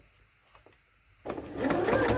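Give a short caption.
Electric sewing machine stitching slowly in two runs.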